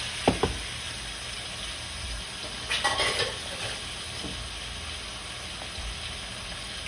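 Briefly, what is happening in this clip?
Chicken pieces frying with onion and garlic in a nonstick pot, a steady sizzle throughout.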